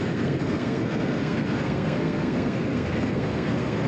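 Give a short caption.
Steady road noise of a car cruising at highway speed: tyres rolling on the pavement with a low rumble.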